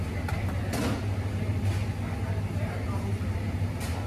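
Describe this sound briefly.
Busy café behind the espresso counter.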